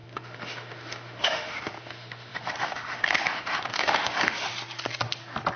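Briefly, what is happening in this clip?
Plastic shrink-wrap crinkling and rustling as a sealed box of Panini Crown Royale hockey cards is unwrapped and opened by hand.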